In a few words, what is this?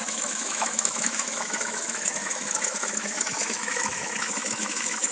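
pouring water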